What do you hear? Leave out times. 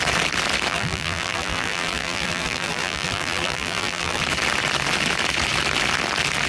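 Steady rain falling, a dense even patter of raindrops.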